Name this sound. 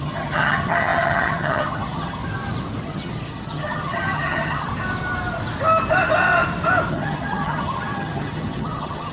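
rooster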